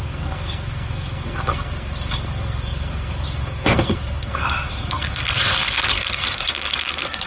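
Plastic ice-lolly wrapper crinkling as it is handled, starting a little past halfway. Before it there is a low steady rumble and one sharp knock about three and a half seconds in.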